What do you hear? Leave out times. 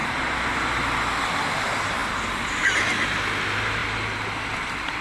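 Town-street ambience: a steady hiss of traffic and wind with a low hum, and a few brief high chirps.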